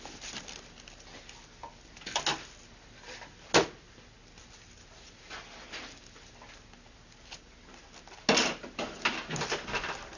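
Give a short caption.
Black tape being pulled off its roll and wrapped around a foam disc to make a wheel, with crinkly, scratchy handling noise and scattered sharp clicks.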